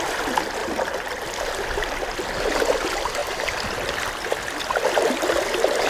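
River water flowing and trickling steadily, with small splashes and gurgles close by.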